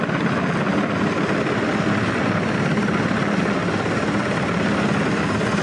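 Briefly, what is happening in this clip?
Sikorsky HH-60W helicopter's twin turboshaft engines and rotor running, a dense steady noise with a low engine hum.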